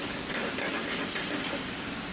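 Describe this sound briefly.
Vinegar sizzling and steaming in a saucepan of hot melted brown sugar, a steady hiss, while a spoon stirs the pot.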